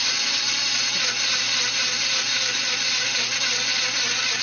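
Small electric coffee grinder, used for spices, running steadily with its lid held down, whirling pieces of plain waffle that soak up the garlic left inside to clean it out.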